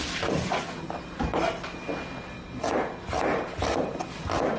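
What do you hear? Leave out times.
Kitchen knife slicing garlic cloves on a wooden cutting board.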